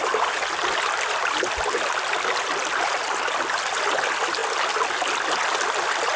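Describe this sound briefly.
A shallow stream running steadily over stones beneath a shelf of ice: a soft, even rush of flowing water.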